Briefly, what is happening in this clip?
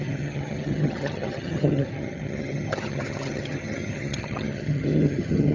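Gusts of wind buffeting the microphone in irregular bursts, over the faint steady hum of a distant boat engine.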